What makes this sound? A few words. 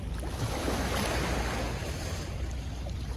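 lake waves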